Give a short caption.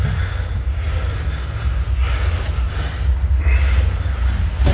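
Two people grappling on foam mats: bodies shifting and knocking against the mat, with heavy breathing and effort noises.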